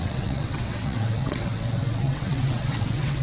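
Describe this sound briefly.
Low, steady motor-vehicle engine drone over outdoor background noise.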